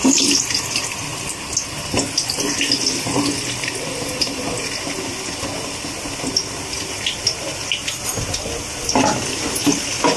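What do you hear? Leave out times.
Raw banana pieces frying in hot oil in an aluminium pot, a steady sizzle.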